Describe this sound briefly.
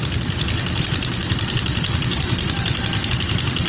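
A small engine running steadily, with a fast, even rhythm.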